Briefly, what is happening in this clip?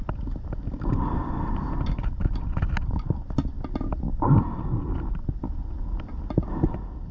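Scuba diver breathing underwater, heard through the camera housing.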